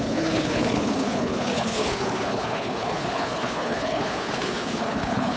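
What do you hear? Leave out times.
Super late model stock cars' V8 engines running laps of the oval, loud throughout, with one car after another going by and each engine note falling in pitch as it passes.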